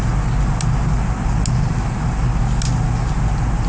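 A computer mouse clicking: three or four short, sharp clicks about a second apart, over a steady low hum.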